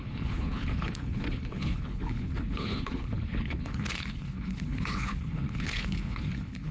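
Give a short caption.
Wind buffeting the microphone over water rushing and slapping against the hull of a small sailboat under way in gusty wind, with scattered sharp knocks from the boat.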